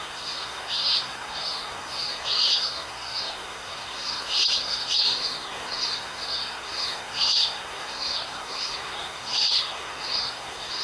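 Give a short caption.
Small songbirds chirping.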